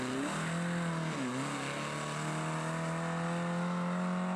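Rear-engined historic rally car's engine pulling hard through a bend and away. The revs dip sharply right at the start and again about one and a half seconds in, then hold high and climb slowly.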